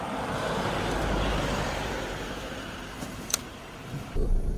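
A rushing noise swells and fades, then a single sharp click as the break-action gun is snapped shut. Near the end a steady low vehicle-engine rumble starts abruptly and is the loudest sound.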